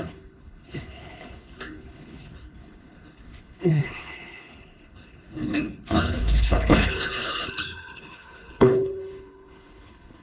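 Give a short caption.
Corroded steel muffler being wrestled free from under a pickup's exhaust by hand: irregular metal clanks, knocks and scrapes, a few of them ringing briefly.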